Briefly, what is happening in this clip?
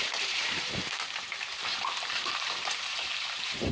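Raw prawns sizzling and crackling in hot oil in a frying pan as more are tipped in from a bowl.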